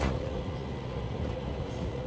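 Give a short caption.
Subway train heard from inside the carriage, running and slowing into a station.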